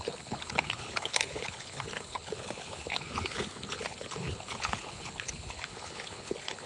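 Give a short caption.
Mastiff dogs chewing and crunching raw chicken pieces: faint, irregular crunches and clicks of teeth on bone.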